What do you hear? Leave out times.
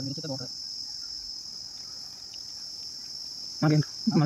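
Steady high-pitched drone of insects shrilling in the woods.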